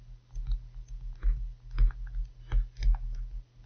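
Light, irregular clicks and taps from handwriting on a computer screen with a pointing device, over a faint steady low hum.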